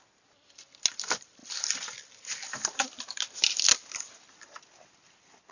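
Dry grass and twigs crackling and rustling, loudest in the middle, with sharp snaps about a second in and again near four seconds.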